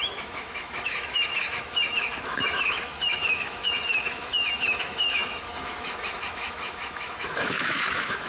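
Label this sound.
bird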